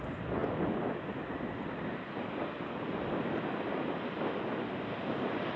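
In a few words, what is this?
jet engine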